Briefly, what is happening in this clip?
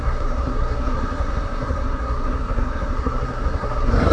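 Yamaha Lander 250 single-cylinder motorcycle engine idling at a standstill.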